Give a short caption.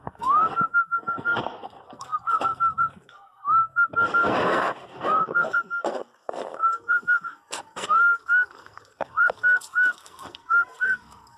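Miniature pinscher whining.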